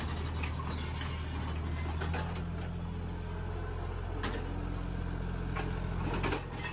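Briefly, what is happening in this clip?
Kobelco SK50UR excavator's diesel engine running under hydraulic load, its pitch stepping up and down several times as the boom and upper structure work. Scattered metal clanks and rattles come from the machine.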